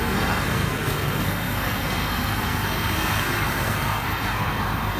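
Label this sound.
vehicle horn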